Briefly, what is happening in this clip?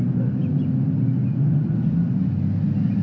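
A steady low hum throughout.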